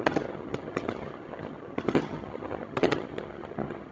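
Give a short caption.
Fireworks aerial shells bursting.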